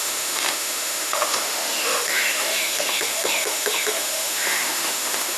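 Small birds chirping: a scatter of short sharp chirps and several curved whistled notes, most of them in the middle stretch, over a steady background hiss.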